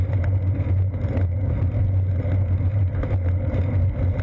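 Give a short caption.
Loud, steady low rumble of a bicycle rolling over asphalt, picked up by a GoPro Hero 2 in its sealed housing mounted on the seat post, with road vibration and wind on the camera.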